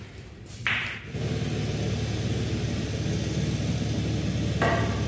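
Two sharp clicks of snooker balls struck on the table, one about a second in and one near the end, with a low steady rumble between them.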